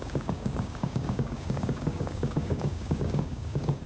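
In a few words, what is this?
footsteps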